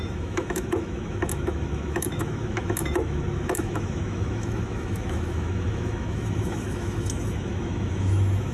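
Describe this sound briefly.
Hand tools on a truck's fan hub: a ratchet and metal tools clicking and clinking irregularly, some strikes ringing briefly, over a steady low hum.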